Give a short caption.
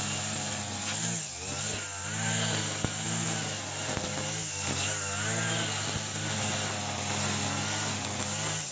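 Backpack brush cutter's 40cc-class two-stroke engine running hard while cutting tall grass, its pitch dipping and recovering over and over as the cutting head swings into the grass and out again.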